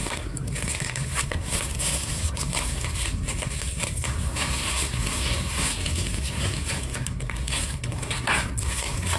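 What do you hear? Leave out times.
Plastic bubble wrap crinkling and crackling as crystals are wrapped by hand, in many small, uneven crackles.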